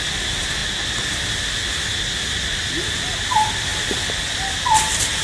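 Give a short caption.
Steady high-pitched drone of insects.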